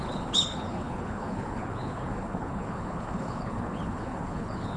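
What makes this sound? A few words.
bird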